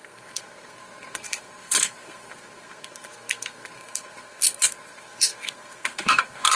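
Irregular sharp metallic clicks and scrapes as a screwdriver pries a small metal heat sink off a circuit board and the parts are handled. One strong click comes about one and a half seconds in, and a cluster of the loudest clicks follows in the second half.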